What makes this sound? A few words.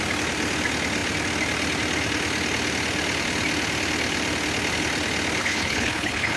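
tractor engine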